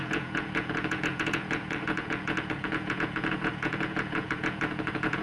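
1929 Scott TT Replica's two-stroke twin engine, freshly rebuilt top end, running steadily at idle just after catching on the kick start, with a quick, even beat of firing pulses.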